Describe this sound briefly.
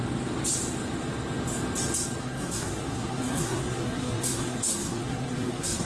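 CC 203 diesel-electric locomotive idling steadily at a standstill, its engine giving a low, even hum.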